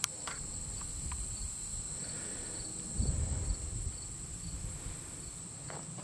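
Crickets chirring in a steady, high-pitched chorus. Low rustling and a few short clicks come through about three seconds in.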